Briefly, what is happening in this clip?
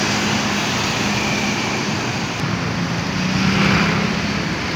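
Busy road traffic: intercity coach buses, cars and motorcycles passing close by, their engine rumble swelling and fading as each goes past.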